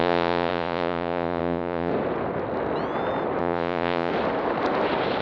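Airflow rushing and buffeting over the camera microphone of a paraglider in flight, a steady loud wind noise. A few faint short rising whistles come through about halfway.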